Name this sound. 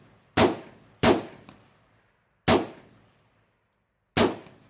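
rifle gunfire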